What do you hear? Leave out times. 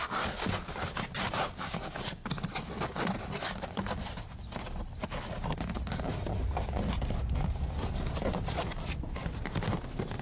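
Plastic interior trim panel of a Skoda Octavia A5 being handled and pushed back into place under the glovebox.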